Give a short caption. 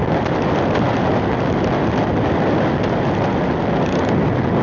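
Wind buffeting the microphone over the steady running of a small boat's two-stroke Yamaha outboard motor cruising at constant speed.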